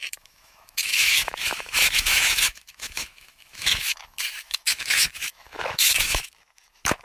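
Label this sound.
snow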